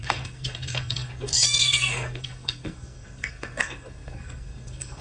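A kitten meows once, loudly, about one and a half seconds in, over the rapid small clicks of a cat crunching dry kibble from a bowl and a steady low hum.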